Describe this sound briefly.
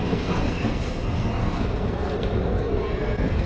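Roller coaster train running along its track at speed: a loud, continuous rumble and clatter from the wheels on the rails.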